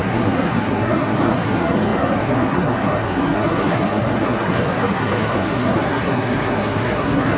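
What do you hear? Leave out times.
Jet engines of a Boeing 767-300ER on final approach.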